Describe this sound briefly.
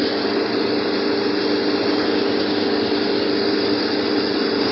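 Engine and road noise heard inside a vehicle travelling at a steady speed, with an even, unchanging hum.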